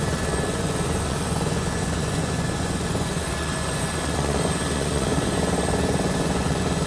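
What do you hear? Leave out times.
Helicopter in flight heard from inside the cabin: a steady, loud drone of rotor and engine with a fast, even rotor beat and a thin high whine over it.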